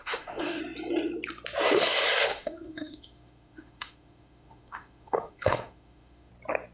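A loud breathy rush of air lasting about a second, then a person gulping water from a plastic cup: a few soft, separate swallows over the last few seconds.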